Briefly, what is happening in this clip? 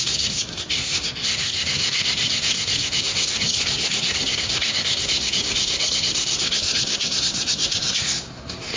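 Sandpaper rubbed back and forth over the steel face of a Victorinox chef's knife blade in quick, even strokes, polishing out scratches left by careless whetstone sharpening.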